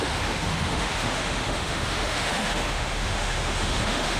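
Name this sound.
waves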